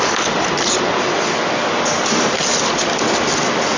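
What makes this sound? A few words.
cloth wiping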